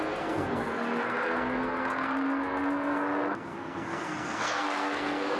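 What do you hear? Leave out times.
BMW 340i's turbocharged 3.0-litre straight-six accelerating hard through an Fi Exhaust valved cat-back with a catless downpipe. The pitch climbs.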